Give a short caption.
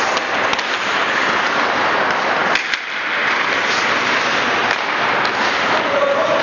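Ice hockey skates scraping and carving on the rink ice.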